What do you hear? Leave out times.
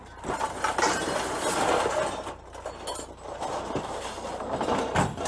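Scrap metal being unloaded by hand: irregular clanks, clinks and rattles as metal pieces, wire racks and tubing are handled and tossed onto a scrap pile.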